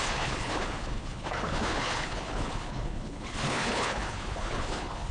yokohama, harbour park, sea waves
At the harbour park in the night. Sea waves under a small passenger bridge. Mild wind on a warm summer night.
international city scapes - topographic field recordings and social ambiences
28 June 2011, 17:30